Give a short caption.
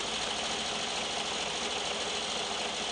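1973 VW Thing's air-cooled flat-four engine running steadily at a constant speed.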